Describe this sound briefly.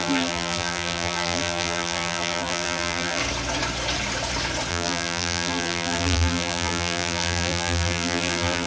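Aquarium water bubbling and splashing steadily from air-driven sponge filters and airline tubes, over a steady low hum.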